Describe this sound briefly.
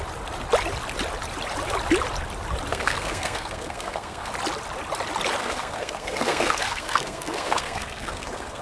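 Small waves lapping, a steady watery wash broken by many small, irregular splashes.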